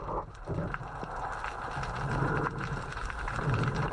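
Underwater ambience picked up through a camera housing: a steady wash of water noise with scattered faint clicks and crackles, and a few short, low, muffled sounds.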